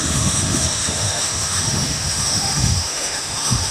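Water churning and foaming around an anchor chain where it enters the sea beside a floating dock, a steady hiss with an irregular low rumble under it.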